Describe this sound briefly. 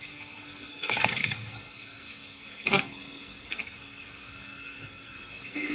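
Electric hand mixer running, its twin steel beaters whipping liquid cream in a glass dish toward soft peaks.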